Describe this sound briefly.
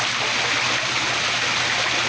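Small rock-garden waterfall splashing steadily into a koi pond, a constant, even sound of falling water.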